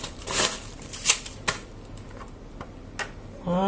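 Handling noise from a plastic-cased analog multimeter being moved on a tabletop: a short rustle, then a few light clicks and taps. A brief vocal sound comes near the end.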